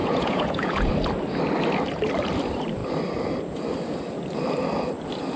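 Water lapping softly around a canoe on a slow river. A faint hiss comes and goes about every second and a half.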